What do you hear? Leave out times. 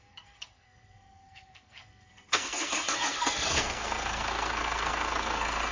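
Chevrolet Captiva FL four-cylinder turbodiesel being started: after a few faint clicks.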